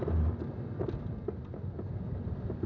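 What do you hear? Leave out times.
Inside the cabin, the 2019 Mazda MX-5 RF's 2.0-litre four-cylinder engine pulls hard at full throttle, its pitch slowly climbing.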